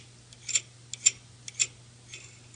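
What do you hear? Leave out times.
Irregular light metallic clicks and taps, some fifteen in all, as a nut goes onto a brass threaded lamp rod and the rod is fed through a lathe's hand wheel and hollow headstock spindle. A steady low hum runs underneath.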